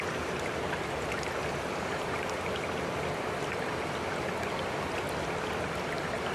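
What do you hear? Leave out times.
Steady running water of a stream, an even rushing with scattered small droplet ticks, with a faint steady tone underneath.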